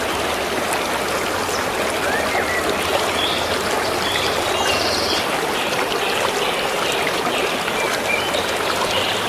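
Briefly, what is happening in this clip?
Stream flowing with a steady rush of water.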